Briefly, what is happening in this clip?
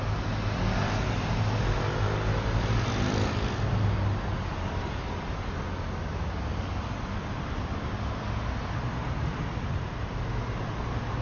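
City road traffic.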